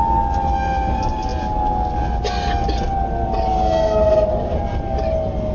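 Enoden 500 series electric train's traction motors whining as it slows into a station: several steady tones sliding slowly down in pitch over a low rumble of wheels on the rails. A short clatter about two and a half seconds in.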